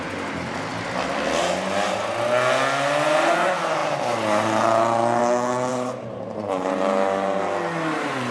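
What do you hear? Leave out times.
Cars accelerating past with engines revving, the pitch climbing and falling several times.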